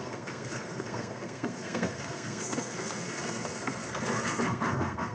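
Railway freight wagons on a film soundtrack: a dense, steady clatter and rumble of the train.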